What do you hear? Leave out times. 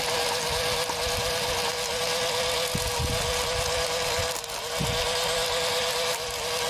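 Small electric motor of a homemade cardboard toy thresher running with a steady high whine while dry stalks are fed into it; its pitch sags briefly a few times.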